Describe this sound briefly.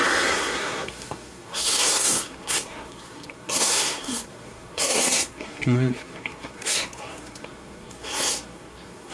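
A person slurping hot instant ramen noodles off chopsticks, about ten separate slurps with quieter chewing in between.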